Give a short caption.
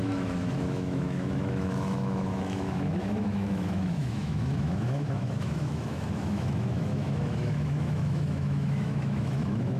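Engines of several compact demolition-derby cars revving hard under load, their pitch climbing and falling as they push against each other and spin their wheels in the dirt.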